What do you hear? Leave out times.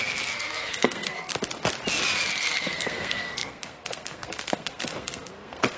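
Fireworks going off at close range: a dense crackle of firecrackers and sharp bangs.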